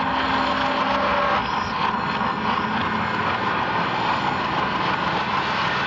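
Experimental horror-film score played in reverse: a loud, dense, steady noise drone with a few faint held tones underneath.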